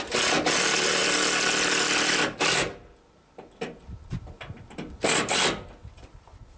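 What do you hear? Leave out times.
Cordless drill driving a screw into a log.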